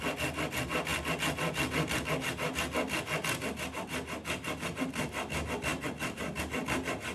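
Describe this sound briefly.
Japanese pull saw with a replaceable Tajima blade cutting through a thin plywood sheet.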